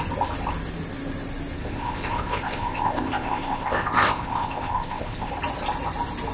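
Lentil piyaju fritters frying in a shallow layer of oil in a black iron wok, a steady sizzle and crackle. A brief sharp sound stands out about three and a half seconds in.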